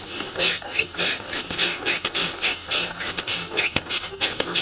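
Hand pump of a radiator pressure tester being worked rapidly, a quick run of short scraping, hissing strokes as it pumps air into the engine's cooling system to bring it up to pressure.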